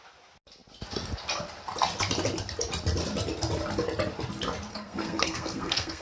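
Muddy floodwater gurgling and bubbling at a bathtub plughole, with many small irregular pops, starting about a second in: storm-flooded drains backing up into the tub.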